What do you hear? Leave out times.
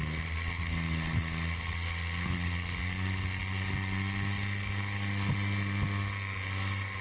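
Paramotor engine and propeller running at high power.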